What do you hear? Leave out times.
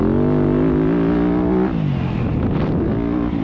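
Yamaha YZ250F four-stroke single-cylinder motocross engine revving up and dropping back again and again while racing around the track.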